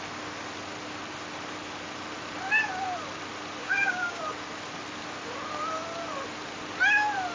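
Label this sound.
cat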